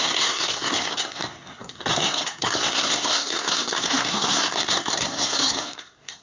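Clear plastic wrapping crinkling and rustling as a fabric pencil case is handled and slid out of it, with a brief lull about one and a half seconds in; the crinkling dies away shortly before the end.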